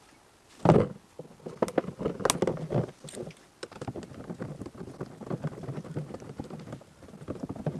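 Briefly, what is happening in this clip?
Hands-on handling noise as a rubber fuel hose and hose clamp are fitted to a plastic fuel tank and the tank is moved about: a busy run of small knocks and clatter, with a few sharp thunks.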